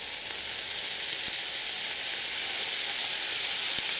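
Baby potatoes frying in butter in a nonstick pan, giving a steady sizzle just after lime juice is squeezed over them.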